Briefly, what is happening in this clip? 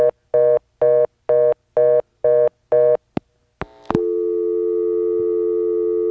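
Telephone dial tone from an NX1 crossbar office broken by four groups of dial-pulse clicks as 1 and an area code are dialed.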